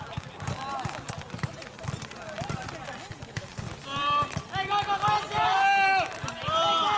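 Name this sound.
shouting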